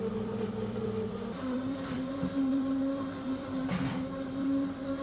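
AGARO Imperial 2200 W professional blender running with its noise-reducing enclosure cover open, the motor's steady whine stepping up in pitch about one and a half seconds in as it speeds up.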